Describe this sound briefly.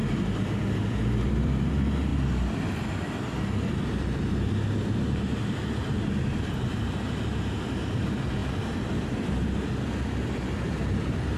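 Steady low engine and road rumble heard from inside a passenger van riding in traffic.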